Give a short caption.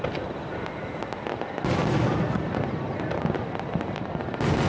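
Fireworks display: a rapid string of sharp bangs and crackles.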